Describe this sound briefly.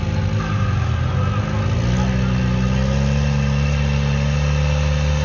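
Rock crawler's engine working under load.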